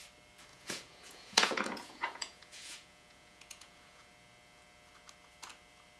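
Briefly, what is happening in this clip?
Light metal-on-metal clicks and scrapes as a thin metal pick works at the slotted buttstock retaining nut of a Winchester 1903 rifle.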